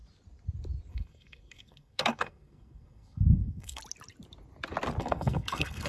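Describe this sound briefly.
Toy cars handled in water.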